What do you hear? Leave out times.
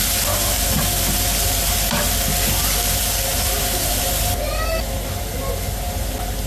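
Oil sizzling around a finely grated mixture frying in a nonstick pan, stirred with a wooden spatula that now and then knocks sharply against the pan.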